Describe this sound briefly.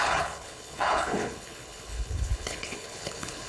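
A wooden spatula stirring frying pork pieces in an aluminium kadai.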